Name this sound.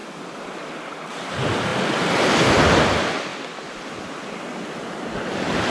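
surf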